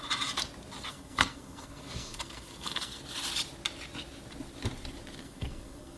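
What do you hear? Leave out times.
Paper and cardboard rustling and sliding as a hardback photobook and its printed cards are handled, with a few sharp taps of the items being set down.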